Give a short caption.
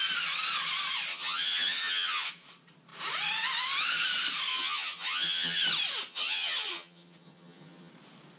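Axial Capra 1.9 RC rock crawler's electric motor and geared drivetrain whining in spurts, the pitch rising and falling as the throttle changes, with short stops between runs.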